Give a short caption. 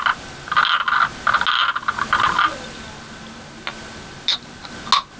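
Two wax-filled glass candle jars rubbed against each other in short back-and-forth strokes, a continuous glass-on-glass scraping.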